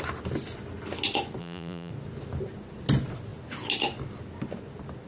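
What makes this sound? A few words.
desoldering pump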